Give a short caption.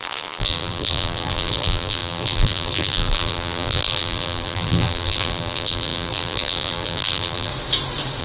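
Scrambled eggs and bacon frying in a skillet.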